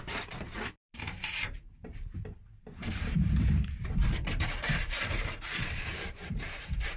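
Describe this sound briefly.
Rubbing and scraping of plastic rafter vent baffles being pressed and fitted between wooden roof rafters. It comes in runs of scraping noise that cut in and out abruptly several times, with a couple of sharper knocks.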